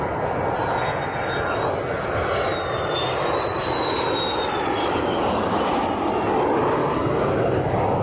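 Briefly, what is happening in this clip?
Mitsubishi F-2B fighter's single turbofan engine on landing approach: a loud jet roar with a high whine that slides down in pitch as the aircraft passes.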